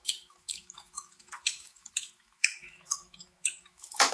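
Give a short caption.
Close-miked chewing of a kielbasa sausage snack: irregular wet mouth clicks and smacks.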